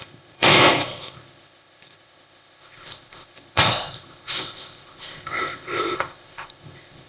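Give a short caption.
Meat cleaver chopping a bone-in boiled chicken thigh into pieces on a cutting board.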